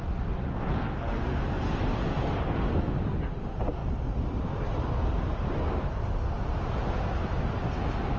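Wind buffeting the microphone: a steady, loud low rumble and rush.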